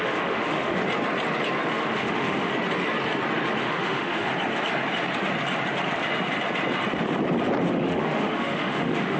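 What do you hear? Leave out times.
Rotary well-drilling rig running: a loud, steady machine noise packed with a fast rattle, with a faint steady whine over it.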